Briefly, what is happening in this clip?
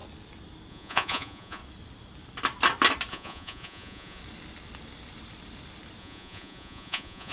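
Metal clinks and clanks of a hinged grill press being handled on a tabletop gas stove, over a steady hiss as a rice cake toasts in the oiled press.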